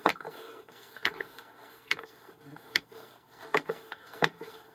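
Plunger of a Hershey's chocolate milk hand-mixer pitcher pumped up and down through milk and chocolate syrup, each stroke giving a short plastic knock, a little faster than once a second.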